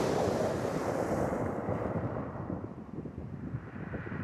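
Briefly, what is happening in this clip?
Waves breaking and washing up a pebble beach in two surges.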